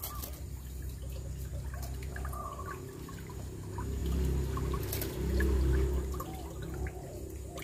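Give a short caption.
Shallow stream trickling over stones.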